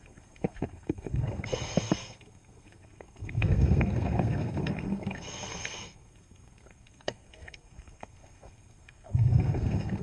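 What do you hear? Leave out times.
Scuba diver breathing through a regulator underwater: a short hiss on each inhale.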